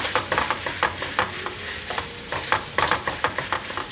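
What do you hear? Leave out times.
Shredded taro and pumpkin pancake mixture sizzling in oil in a nonstick frying pan, while a silicone spatula presses and pats it flat in repeated clusters of quick scraping taps.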